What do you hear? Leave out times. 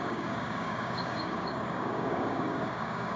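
New Holland TX64 Plus combine harvester running steadily while harvesting barley, a continuous even machine drone.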